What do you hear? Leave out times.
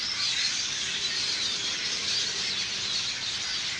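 A flock of hundreds of birds massed in the treetops, all calling at once: a dense, unbroken chatter of many short, overlapping high calls.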